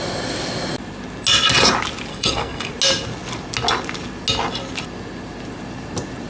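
Pot of water boiling for about a second, then a wooden spoon and a metal mesh strainer knocking and scraping against the pot about five times as cooked fusilli is scooped out.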